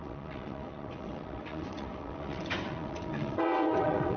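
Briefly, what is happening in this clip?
CSX GP40-2 locomotive sounding its Nathan K5LA five-chime air horn in three blasts.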